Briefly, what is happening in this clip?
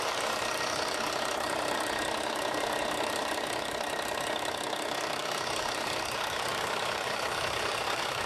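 Diesel engine of a 2008 Mack Pinnacle (CXU613) day-cab truck running steadily; the sound turns brighter.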